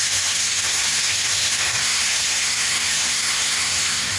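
Hot-oil tarka of fried onion and spices poured into a pot of kadhi, sizzling loudly as the hot oil hits the liquid. A steady hiss that eases off slightly near the end.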